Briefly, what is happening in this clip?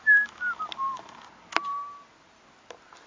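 A person whistling a tune: clear single notes that glide up and down and are held in several short phrases with pauses between them. A few sharp clicks fall among the phrases.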